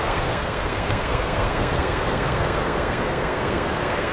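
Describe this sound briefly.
Steady wash of sea surf breaking on a beach, an even hiss with no distinct events.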